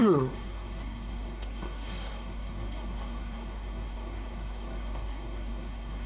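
Steady low mains hum with faint hiss from the recording, broken by a few faint, scattered clicks of a computer mouse.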